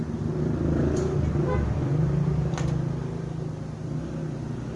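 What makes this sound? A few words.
motorcycle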